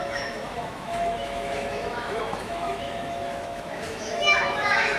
Fengshan Station - Platform
in the station platform waiting for the train, Sony Hi-MD MZ-RH1, Rode NT4